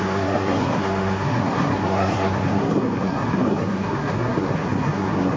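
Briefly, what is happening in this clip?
Motorboat engine running at a steady drone, with wind and water noise over it.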